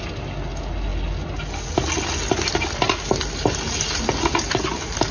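Beaten egg sizzling in hot oil in a metal wok while a wooden spatula stirs and scrapes it. The sizzle comes up a little under one and a half seconds in, and from then on it is dotted with sharp clicks and taps.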